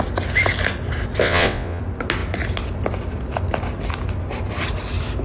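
Cardboard packaging being handled: a card insert and a small paperboard box scraped and slid out of a gift box, a run of rustles and light clicks, the sharpest about one and a half seconds in.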